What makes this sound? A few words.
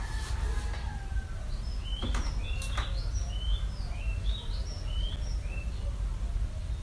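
bird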